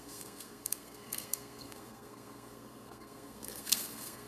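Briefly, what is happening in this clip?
Paper pages of a Field Notes graph memo book rustling and flicking as they are turned by hand.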